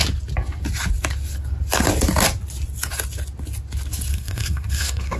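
Photocards and clear plastic card sleeves being handled: soft rustling and crinkling of plastic with light clicks and scrapes as cards slide in and out. The clicks come thickest about two seconds in.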